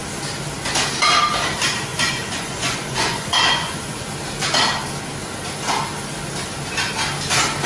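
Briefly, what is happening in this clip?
Countertop convection oven running with a steady low hum, with scattered sharp metallic clinks and knocks over it.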